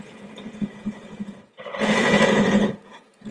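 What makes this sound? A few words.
wood lathe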